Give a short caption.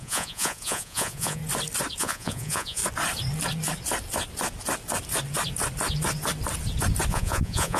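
Kitchen knife chopping green onions and dill on a wooden cutting board.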